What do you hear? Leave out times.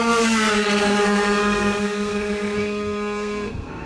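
Two-stroke scooter engines held at full throttle in a drag race, a high, steady engine note.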